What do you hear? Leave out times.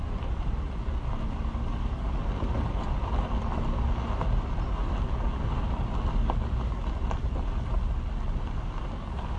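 A car driving: a steady rumble of road, engine and wind noise, with a few faint clicks.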